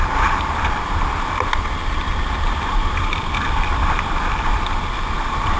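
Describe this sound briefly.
Mountain bike rolling over a gravel path, heard close up: a steady rush of tyre and riding noise with a low rumble and a few sharp clicks from the bike.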